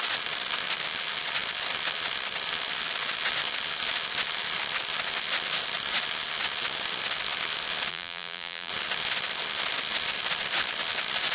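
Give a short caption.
Ruhmkorff induction coil firing a continuous spark across its spark gap.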